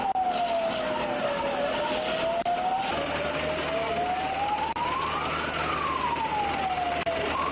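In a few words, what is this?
siren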